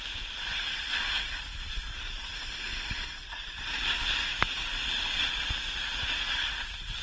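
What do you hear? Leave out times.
Snowboard sliding down a groomed slope: the hiss of the board on the snow swells and eases several times as it turns, over a low rumble of wind on the microphone.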